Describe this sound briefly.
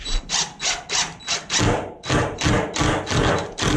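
One-handed trigger bar clamp being pumped tight.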